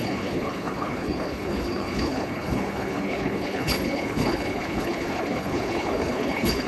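Vande Bharat electric train's coaches rolling slowly past along a platform: a steady rumble of wheels on rail, with pairs of sharp clicks about half a second apart as the wheelsets cross a rail joint, heard three times.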